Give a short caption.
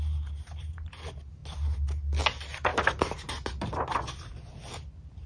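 Picture-book pages being handled and turned by hand: soft, irregular paper rustles and crinkles.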